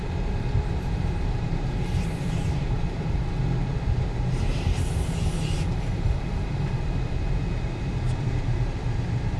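Steady low rumble of a Vickers VC10 airliner's four Rolls-Royce Conway engines and airframe during a taxi run down the runway, with brief hissing swells twice.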